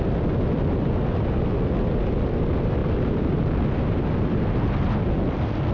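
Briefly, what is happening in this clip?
Loud, steady rush of freefall wind over a skydiving camera's microphone.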